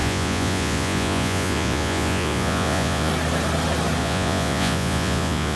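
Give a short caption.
Fire engines' diesel engines running steadily to drive their pumps feeding the hose lines, a constant low drone under a broad hiss.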